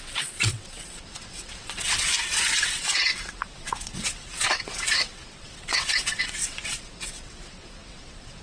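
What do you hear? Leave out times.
Metal camping gear being handled: light metallic clicks, clinks and clatters.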